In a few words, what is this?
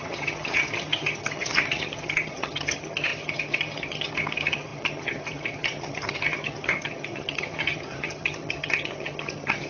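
frying food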